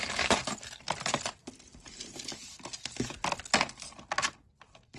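Costume jewelry being rummaged through and pulled from a plastic bin: beads, chains and metal pieces clicking and clattering against each other, dying away near the end.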